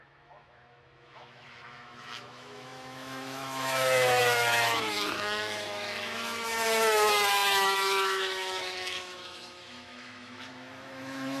Unnamed Road, Derby, UK - British Motorcycle Grand Prix 2006 ... MotoGP warmup ...
British Motorcycle Grand Prix 2006 ... MotoGP warm up ... one point stereo mic to mini-disk ...